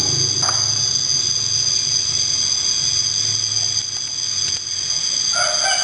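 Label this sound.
rooster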